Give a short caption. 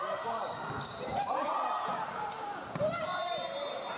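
Overlapping voices of players and spectators talking and calling out in a large, echoing sports hall, with volleyballs bouncing on the floor. A whistle sounds briefly a few times.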